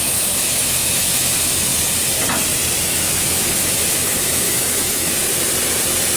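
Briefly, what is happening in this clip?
Hydraulic rotary broom sweeper's bristles spinning against asphalt, a steady hiss of brushed grit. Under it, the steady hum of the JCB 531-70 telehandler's diesel engine.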